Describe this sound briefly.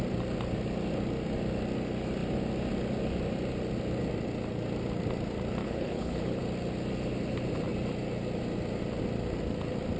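Yamaha Ténéré motorcycle engine running steadily at an even pace on a dirt road, mixed with wind and tyre noise.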